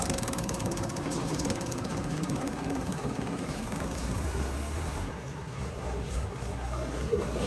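Diesel engines of a Mahindra Yuvo tractor and a JCB 3DX backhoe loader running steadily as the tractor moves off with a loaded trolley of soil. A single sharp knock comes near the end.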